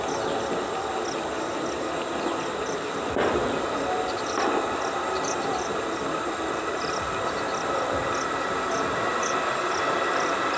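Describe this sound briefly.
Insects chirping in short repeated calls over a steady high insect drone.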